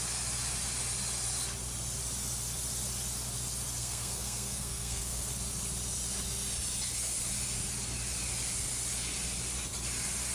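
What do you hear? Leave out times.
Spray polyurethane foam gun hissing steadily as foam is sprayed, with a low steady hum of machinery underneath. The hiss drops briefly a couple of times as the spraying pauses.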